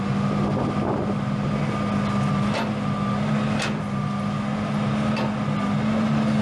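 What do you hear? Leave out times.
John Deere 270 excavator's six-cylinder turbo diesel running steadily, with a steady high whine over it and occasional sharp knocks.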